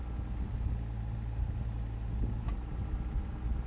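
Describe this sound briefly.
CAT 304CR mini excavator's diesel engine running steadily under hydraulic load as the boom drags a log.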